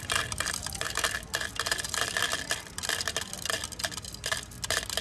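Personalized M&M's candies dropping one after another from a machine's metal chute into a cup: a quick, irregular run of small hard clicks and clatters as the candies land on each other.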